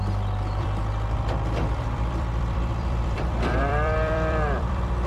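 A tractor engine runs with a steady low hum. About three and a half seconds in, a cow gives a single moo lasting about a second.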